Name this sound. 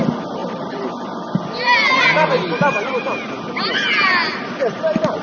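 player shouts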